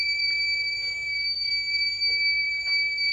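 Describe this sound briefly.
Arduino-driven buzzer sounding one continuous, steady, high-pitched tone. It is the rain alarm: water on the rain sensor's plate has pulled the sensor reading below the 1000 threshold set in the code.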